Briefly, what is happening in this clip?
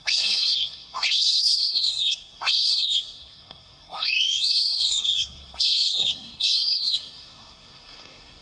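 Newborn baby macaque screaming in distress: a string of shrill, high-pitched squeals, each rising and falling, repeated over and over with short gaps. This is the cry of an infant being pushed away and denied the breast by its mother.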